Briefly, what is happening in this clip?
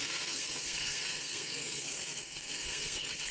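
Stick-welding arc from a Sanrex 400 MMA DC inverter welder set at about 398 amps, burning steadily as the electrode cuts into a thick plate.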